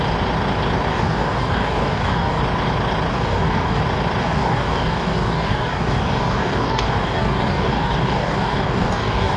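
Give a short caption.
Heavy lorry's diesel engine idling steadily.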